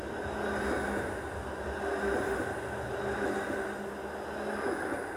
Sound effects > Vehicles
A recording of a tram passing by on Insinöörinkatu 41 in the Hervanta area of Tampere. It was collected on November 12th in the afternoon using iPhone 11. The weather was sunny and the ground was dry. The sound includes the whine of the electric motors and the rolling of wheels on the tracks.